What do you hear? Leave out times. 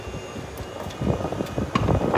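Golf cart driving along a paved road: a steady run of motor and road noise with a faint whine rising slowly in pitch.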